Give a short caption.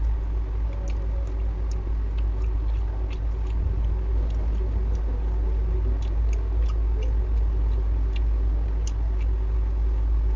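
Eating by hand from a steel plate: irregular small wet clicks and smacks of chewing and of fingers mixing rice and curry, over a steady low hum.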